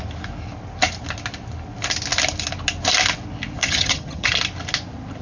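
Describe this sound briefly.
A person chewing a bite of a soft date-and-nut Larabar close to the microphone.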